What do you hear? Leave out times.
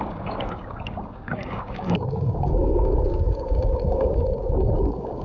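Water sloshing and gurgling around an action camera at and just under the sea surface as a snorkeler swims, muffled when the camera is submerged.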